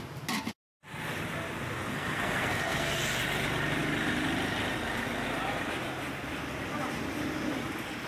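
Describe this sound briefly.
Street food stall ambience.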